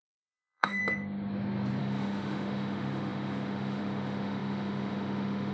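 Microwave oven starting up. After a silent start, there is a sharp click and a short high beep about half a second in, then the oven's steady low hum as it runs.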